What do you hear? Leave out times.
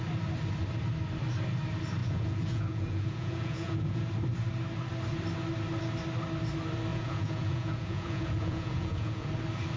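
Onboard sound of a 71-911EM 'Lvyonok' low-floor tram running at a steady speed: a constant low rumble of wheels on the rails with a steady electric whine.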